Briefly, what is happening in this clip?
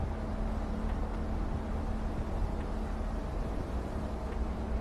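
Vehicle driving slowly over gravel with a steady low engine and road rumble.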